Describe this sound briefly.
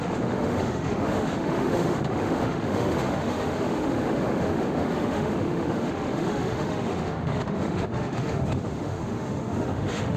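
Strong wind rushing over the microphone of a camera held above the roof of a moving Chevrolet D20 pickup, with the truck's engine and road noise running underneath. Loud and steady throughout.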